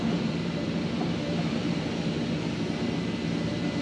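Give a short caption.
A heavy engine running steadily, a low, even drone with no change in speed.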